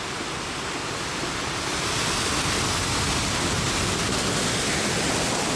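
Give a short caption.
Ocean waves.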